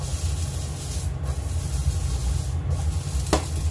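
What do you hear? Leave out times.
Chopped hot dog pieces frying in oil in a frying pan, sizzling steadily while a wooden spatula stirs and scrapes them, with a few light knocks against the pan. A steady low hum runs underneath.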